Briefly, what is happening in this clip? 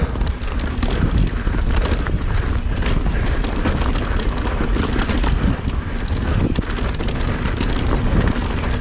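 Mountain bike riding fast down a rocky dirt trail: wind rushing over the camera microphone, with tyres rolling over dirt and rock and the bike rattling and knocking over the bumps.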